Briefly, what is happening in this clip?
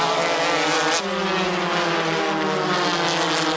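Formula 3 race car engine running hard at high revs.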